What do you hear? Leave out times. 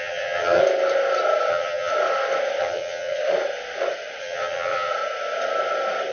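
Benchtop milling machine running.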